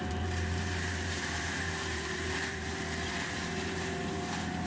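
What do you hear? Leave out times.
ASV RT-120 Forestry compact track loader's diesel engine running hard, driving a Fecon Bullhog drum mulcher as it grinds brush and small trees; a steady engine and drum drone with a rougher noise that swells and eases as the head bites into the material.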